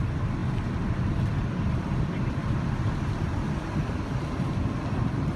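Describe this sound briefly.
Steady low rumbling outdoor background noise, with no distinct events.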